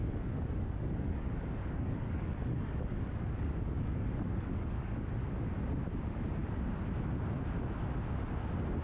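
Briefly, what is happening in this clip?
Steady rumble of road and wind noise from a car driving along, with no distinct events.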